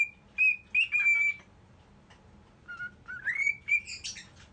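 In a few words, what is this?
cockatiel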